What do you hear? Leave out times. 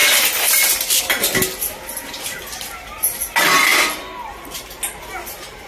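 Stainless-steel kitchen utensils, plates, tumblers and small pots, clinking and clattering against each other as they are handled and put away. Irregular knocks with a short metallic ring.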